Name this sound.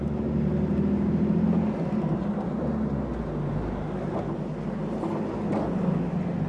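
car engine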